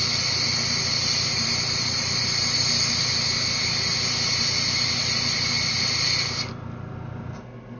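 Airbrush spraying: a steady, loud hiss of air that cuts off suddenly about seven seconds in. A low hum runs underneath and stops about a second after the hiss.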